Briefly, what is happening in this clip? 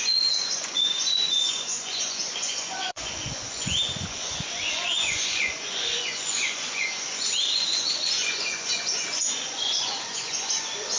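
Small birds chirping and twittering in a busy chorus of short, high calls.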